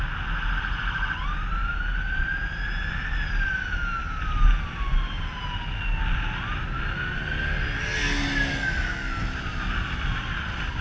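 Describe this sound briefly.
Emergency vehicle siren in a slow wail.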